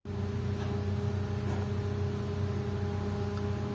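A steady machine hum with a low, unchanging pitch, starting right after a brief dropout at the very start.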